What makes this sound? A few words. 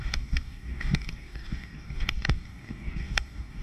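skis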